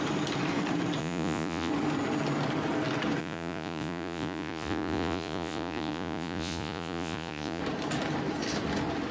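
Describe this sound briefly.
Rivarossi H0-scale Pt 3/6 steam tank locomotive model running on Märklin M-track.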